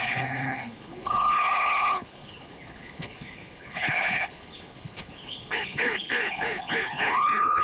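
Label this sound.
animal calls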